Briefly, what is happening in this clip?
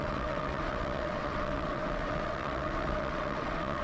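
Interior of a moving 81-717.6 Moscow Metro car: steady running noise of the wheels on the rails, with a whine from the traction drive whose two tones slowly rise in pitch.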